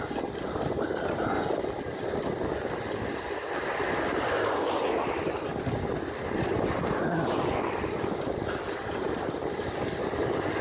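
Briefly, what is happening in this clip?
Cars passing on the road several times, each a swell of engine and tyre noise that falls in pitch as it goes by.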